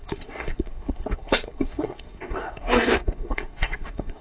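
Close-miked eating of whipped-cream layer cake from a metal spoon: many small wet mouth clicks and smacks, with one louder, longer noisy burst about three seconds in.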